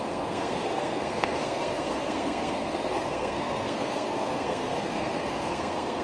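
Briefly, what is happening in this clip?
Whitewater rapids rushing in a steady, even roar.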